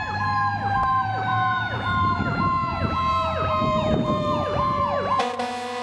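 Fire engine responding with its siren going: a fast repeating yelp over a second siren tone that slides slowly down in pitch. About five seconds in, a loud, steady air horn blast cuts in.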